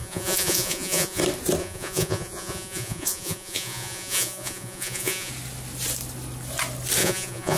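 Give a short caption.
Hands kneading and pressing thick slime, making irregular sharp sticky clicks and crackles.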